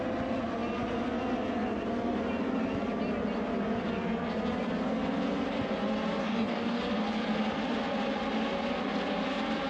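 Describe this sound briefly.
Several Moto2 race motorcycles running at once, their Triumph 765 cc three-cylinder engines making an unbroken, even drone whose pitches slowly rise and fall as the bikes accelerate and brake.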